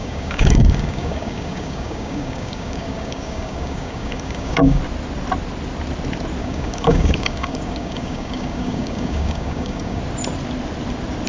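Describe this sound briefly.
Birds at a window feeder: four sharp knocks.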